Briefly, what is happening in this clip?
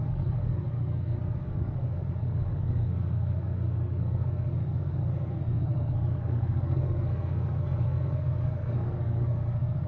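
Steady low rumble with a faint constant hum, unchanging throughout.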